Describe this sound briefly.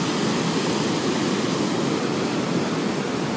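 Rushing whitewater of a rocky river in a canyon below the falls.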